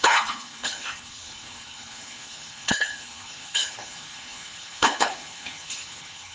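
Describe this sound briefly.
Shredded cabbage sizzling steadily in oil in a stainless steel pan while a metal spoon stirs it, scraping and clinking against the pan over and over.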